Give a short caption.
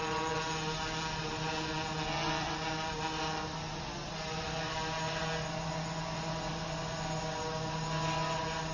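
Quadcopter with four MS2208 brushless motors and 8-inch props hovering, its motors and propellers whirring in a steady, many-toned whine whose pitch wavers constantly as the flight controller holds it level.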